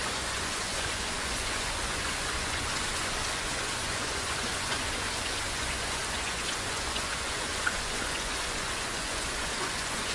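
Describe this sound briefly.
Thunderstorm: steady rain falling.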